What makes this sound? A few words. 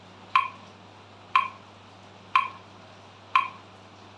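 metronome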